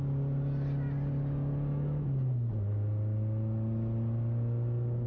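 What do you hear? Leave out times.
Nissan Silvia S15 drift car's engine heard from inside the cabin.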